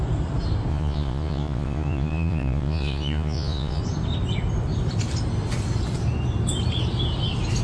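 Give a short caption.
Birds chirping in many short, scattered calls over a steady low background rumble.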